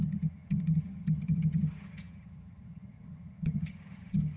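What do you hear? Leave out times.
Computer keyboard typing: irregular keystrokes while an email address is typed.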